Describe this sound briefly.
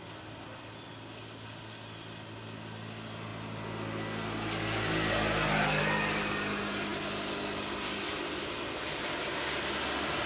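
A motor vehicle passing close by.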